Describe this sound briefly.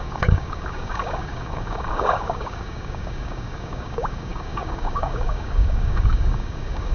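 Small waves lapping and sloshing against the rocks at the lake's edge, with a faint low wind rumble on the microphone at times.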